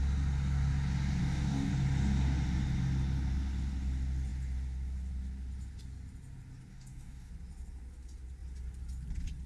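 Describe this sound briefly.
A motor vehicle's engine running.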